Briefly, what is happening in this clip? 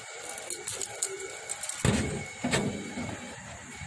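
Keys jangling and clinking at the lock of a rusty sheet-metal door.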